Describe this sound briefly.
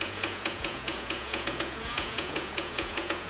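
Nerf Rival Nemesis blaster firing on full auto.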